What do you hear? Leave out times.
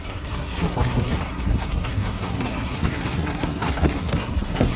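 Electric mountain bike ridden down a rough enduro trail: tyres and frame clattering over the ground in a constant run of knocks, with heavy wind buffeting on the action-camera microphone.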